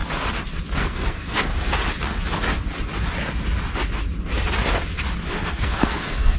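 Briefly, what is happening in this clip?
Footsteps crunching in snow, irregular steps and scuffs as people move about.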